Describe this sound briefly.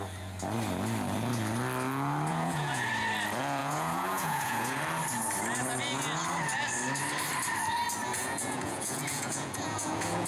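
Lada 2105 rally car's four-cylinder engine driven hard.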